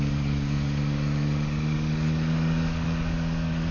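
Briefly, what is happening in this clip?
Yamaha Tracer 9 GT+ motorcycle's 890 cc three-cylinder engine heard from the bike while riding at low speed, with wind and road noise.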